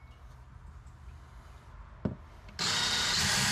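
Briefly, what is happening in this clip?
DeWalt 20V Max XR cordless drill with a 1¾-inch hole saw.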